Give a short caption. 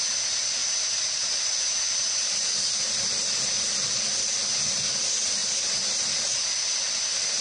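Belt grinder grinding G10 knife scales against the belt over its contact wheel: a steady high hiss with a thin whine.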